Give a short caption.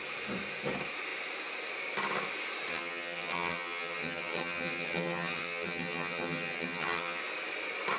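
Electric hand mixer running steadily at speed, its twin beaters whisking a thick egg-and-sugar foam in a stainless steel bowl as honey-milk is blended in, with occasional knocks.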